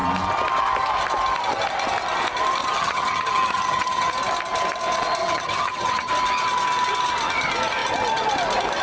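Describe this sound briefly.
Football stadium crowd cheering and talking after a touchdown, with scattered claps.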